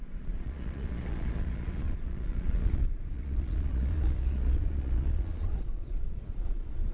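Cabin noise of an Alexander Dennis Enviro 400H hybrid double-decker bus running: a steady low drone from the BAE hybrid drivetrain and road rumble, heard from inside the lower deck.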